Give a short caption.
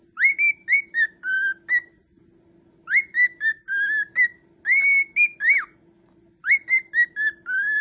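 Cockatiel whistling the same short tune over and over.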